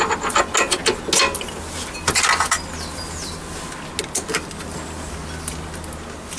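Light metal clicks and taps as a cut-down boring bar is fitted into a lathe boring head and a hex key works the screw that holds it. The clicks are scattered and irregular, most of them in the first three seconds, with a couple more about halfway and one near the end.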